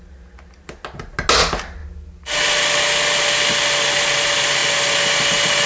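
A spring-loaded automatic centre punch snaps once with a sharp click about one and a half seconds in. About a second later a small electric drill starts and runs steadily with an even whine, boring a pilot hole into a die-cast metal toy car part.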